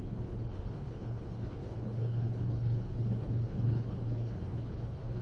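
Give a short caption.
Kitten purring close to the microphone.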